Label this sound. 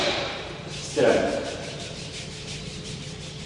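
makiwara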